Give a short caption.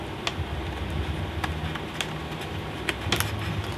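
Scattered short, sharp plastic clicks and snaps as the bottom cover of a Toshiba Satellite P55-A5200 laptop is pried and pulled up along its edges, its retaining clips popping loose, over a low steady hum.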